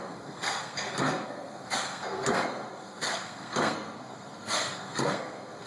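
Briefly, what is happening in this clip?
Air hammer driving a fiberglass composite (FRP) fender pile.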